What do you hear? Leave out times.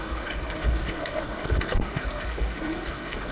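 Horse jogging in harness on a dirt track, heard from the sulky.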